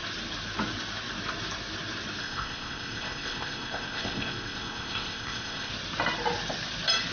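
Chunks of rabbit, pork rib, sausage and chicken wing sizzling steadily in very hot oil in a frying pan, searing rather than stewing. A short sharp clatter sounds near the end.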